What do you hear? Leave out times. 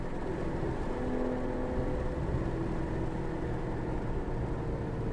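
Porsche 991.1 GT3's 3.8-litre flat-six with an aftermarket GMG exhaust under way, heard from inside the cabin.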